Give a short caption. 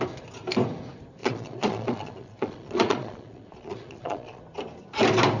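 Plastic dryer blower wheel being slid into its sheet-metal blower housing and worked onto the drive motor shaft: irregular clicks, knocks and scrapes of plastic on metal.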